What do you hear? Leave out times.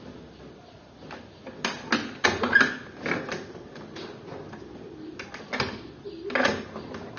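Irregular sharp metal clicks and clacks from a chrome swing-bar door guard being handled and set in place on an aluminium door frame, about a dozen in all.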